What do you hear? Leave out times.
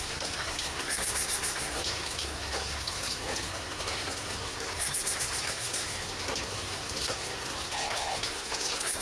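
Steady rain falling on pavement, with many sharp close drips.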